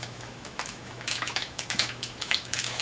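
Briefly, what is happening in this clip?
Foil wrapper of a single-serving dark chocolate bar crinkling and crackling as it is peeled open by hand, in irregular short rustles.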